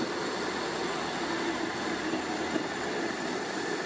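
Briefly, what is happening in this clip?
South Western Railway Class 159 diesel multiple unit running past and away under power: a steady, loud mix of diesel engine noise and wheels on rail, with a few held whining tones.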